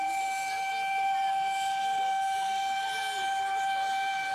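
Steam locomotive whistle blowing one long, steady blast of unchanging pitch.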